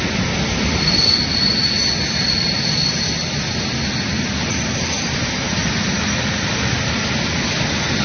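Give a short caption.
Freight train of loaded open-top wagons rolling past close by: a steady, loud rumble and rattle of steel wheels on rails.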